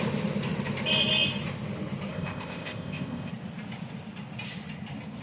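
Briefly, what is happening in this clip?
Low rumble of a passing motor vehicle that slowly fades away.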